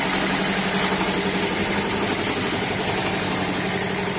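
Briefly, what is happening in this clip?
Belt-driven twin-cylinder reciprocating air compressor, powered by an electric motor, running steadily with a rapid, even pulsing beat and a steady high hiss. It is supplying compressed air to a borewell air-lift pump.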